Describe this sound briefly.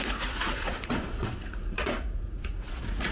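Plastic grocery packaging and a cloth shopping bag rustling and crinkling in irregular bursts as groceries are unpacked, with a few short knocks of items set down on a stainless steel counter.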